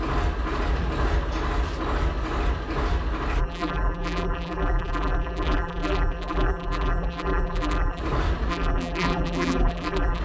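A machine running steadily: a deep hum with a fast, even beat, starting abruptly.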